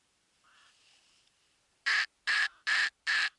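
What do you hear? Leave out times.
Duck quacking.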